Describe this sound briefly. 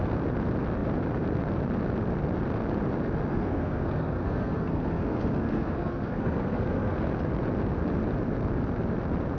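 Steady rush of wind and airflow buffeting the microphone of a small keychain camera riding on a Parkzone Radian electric glider in flight, a low, even noise with no engine note standing out.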